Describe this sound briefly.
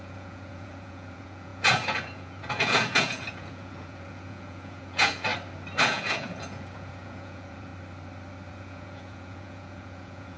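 Komatsu hydraulic excavator's diesel engine running steadily, with a dozen or so sharp knocks, often in twos and threes, as its steel bucket strikes and scrapes rocky earth.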